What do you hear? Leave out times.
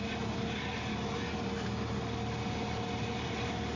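Cessna 172's piston engine and propeller heard from inside the cockpit on final approach: a steady drone with a thin whine held above it, mixed with rushing wind noise.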